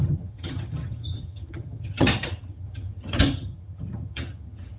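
Handling noises as items are picked up and moved about: a few short scraping, rustling sounds, the loudest about two and three and a half seconds in, after a soft low thump at the start.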